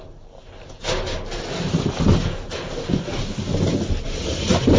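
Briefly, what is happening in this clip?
Gloved hands rummaging through cardboard boxes and plastic produce bags in a dumpster.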